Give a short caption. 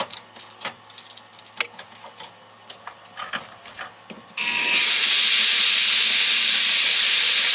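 Portable bandsaw cutting through a welded aluminium box section with a worn blade that is about toast.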